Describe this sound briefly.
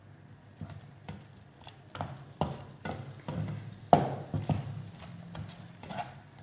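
A spatula stirring and scraping prawns around a frying pan, knocking against the pan again and again, while the tomato and soy sauce sizzles.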